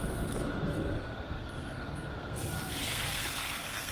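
Sliced tomatoes hitting hot oil in a small karahi over charcoal and sizzling, the hiss starting suddenly about two and a half seconds in. A steady low rumble runs underneath.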